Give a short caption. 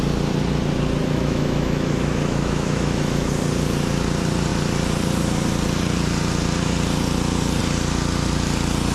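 Small gas-engine pressure washers running steadily, with the hiss of high-pressure water spray on concrete.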